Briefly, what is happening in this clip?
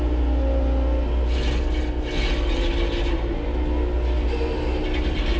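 Skid steer running with its hydraulic stump grinder attachment spinning, held at about half throttle to spare the attachment's small motor. The whine wavers with load, and irregular bursts of grinding come as the cutter bites into a tree stump.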